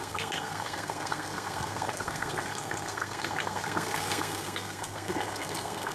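Thick curry gravy boiling in a pan: a steady bubbling with many small pops, stirred with a spatula in the second half.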